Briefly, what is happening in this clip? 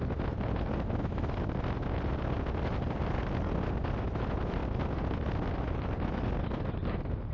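Wind buffeting the microphone of a moving open trike, a steady low rumbling rush with the trike's running noise blended in.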